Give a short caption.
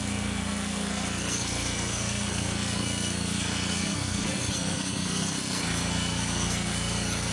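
Gas-powered cut-off saw running steadily and grinding through concrete.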